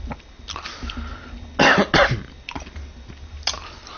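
A person coughs twice in quick succession about one and a half seconds in, while eating chicken, with faint chewing clicks before and after.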